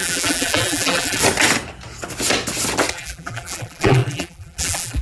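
A deck of coloured card-stock oracle cards being shuffled by hand: a fast run of papery flicks for about two seconds, then scattered flicks. There is one sharp thump about three and a half seconds in.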